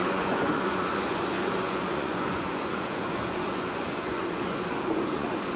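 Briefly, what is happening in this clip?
Steady rush of city traffic and wind over the microphone of a camera on a moving bicycle, slowly getting quieter.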